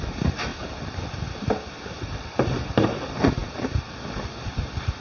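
Irregular soft knocks and thumps, several a second at times, with faint rubbing between them: handling noise while wood stain is wiped onto a plywood tabletop.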